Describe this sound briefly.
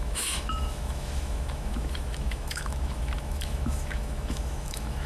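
A person chewing a mouthful of instant noodles close to the microphone: many small wet mouth clicks and smacks, over a steady low hum.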